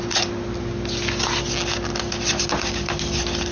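Pages of a hardcover book being turned by hand: paper rustling and scraping, with several short sharp clicks, over a steady low background hum.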